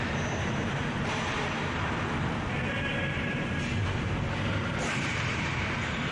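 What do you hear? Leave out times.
Ball hockey game sounds in a large, echoing indoor rink: distant players' voices and play noise over a steady rumble.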